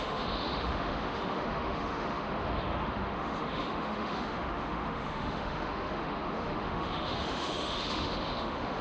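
Steady rushing of a heavily flooded river, with a few faint bird chirps.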